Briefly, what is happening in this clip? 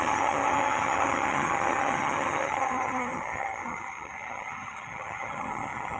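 Massey Ferguson 385 tractor's four-cylinder diesel engine running under load as it pulls a tine cultivator through the soil, its pitch wavering slightly.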